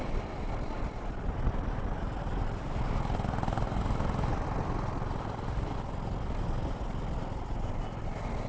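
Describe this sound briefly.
Motorcycle being ridden along a road: steady engine and wind noise throughout.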